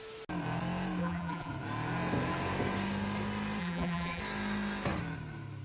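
A half-second burst of TV-static hiss with a steady tone, then a car engine revving hard under load, pulling a stuck car out of a ditch on a tow rope. The revs climb, hold steady for about three seconds, and drop off after about five seconds.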